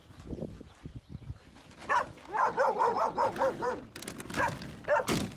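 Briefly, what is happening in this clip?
Dogs barking and yipping in a quick run of short barks.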